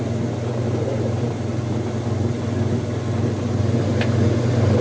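Kenmore 80 series direct-drive washing machine spinning its empty basket: a steady low motor and drive hum that grows a little louder toward the end, with one light click about two-thirds of the way through.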